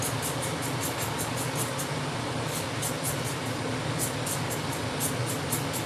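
Quick scraping strokes of a hand vegetable peeler across a potato's skin, about four a second, with a short pause about two seconds in, over a steady low hum.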